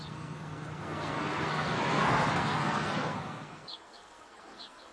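A rushing noise that swells and then fades out about four seconds in, with small bird chirps scattered throughout.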